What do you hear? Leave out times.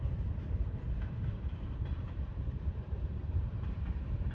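Freight cars of a passing mixed freight train rolling by close, with a steady low rumble of steel wheels on rail and clickety-clack over the rail joints.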